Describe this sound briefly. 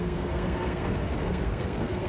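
Peter Witt tram running along wet street track, heard from on board: a steady heavy rumble from the running gear under a hiss of rain and wet rails, with faint wavering whine-like tones.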